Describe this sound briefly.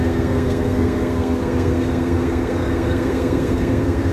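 Diesel bus engine and drivetrain running under way: a steady low drone with several held tones that shift only slightly in pitch, and a faint higher whine above them.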